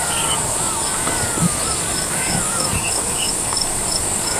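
Steady high-pitched insect drone with a regular chirp about four times a second, and thin wavy whistled calls over it. No clear call from the lions or the buffalo stands out.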